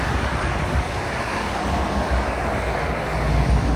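Wind buffeting the microphone over the steady rush of highway traffic, with a lorry passing.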